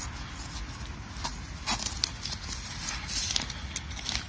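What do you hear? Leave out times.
Light clicks and rustles of a hooked bungee cord and backpack straps being handled, scattered over a low steady rumble.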